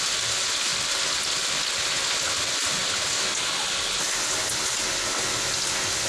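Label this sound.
frying oil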